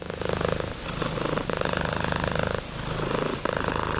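Domestic cat purring steadily, in alternating strokes of about a second each as it breathes in and out.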